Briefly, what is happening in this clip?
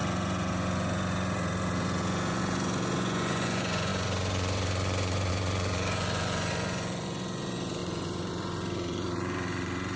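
John Deere JS20 push mower's single-cylinder four-stroke engine running steadily at a constant pitch. The owner calls the engine a little worn and says it shakes.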